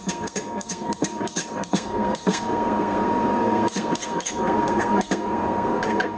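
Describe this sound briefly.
Kitchen knife chopping tomatoes on a cutting board.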